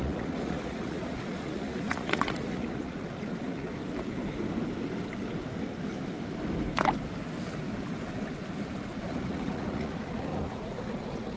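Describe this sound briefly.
Ocean surf washing steadily on the beach, with water running and gurgling, broken by a few brief sharp clicks.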